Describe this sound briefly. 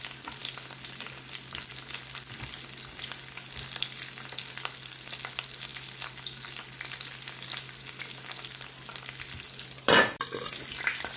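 Alewives frying in oil in a cast-iron skillet.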